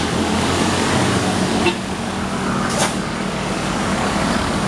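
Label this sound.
truck engine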